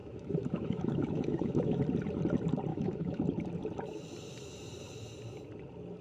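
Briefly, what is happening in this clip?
Scuba diver breathing through a demand regulator underwater.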